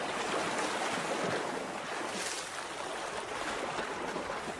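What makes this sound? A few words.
bath water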